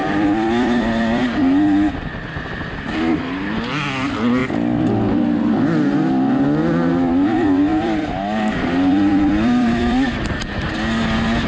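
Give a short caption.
KTM 300 XC-W single-cylinder two-stroke enduro engine, through an FMF Fatty expansion chamber and Powercore silencer, revving up and down continually as the bike is ridden hard off-road.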